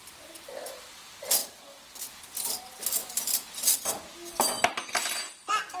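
Metal cutlery clinking as it is pulled out of a dishwasher's plastic cutlery basket: a string of sharp clinks, some with a brief metallic ring, thickest about two-thirds of the way through.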